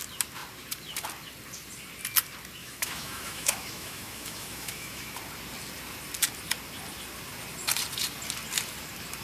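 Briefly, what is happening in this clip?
A small knife cutting ripe bananas off a hanging bunch: irregular sharp clicks and snaps as each stem is cut through.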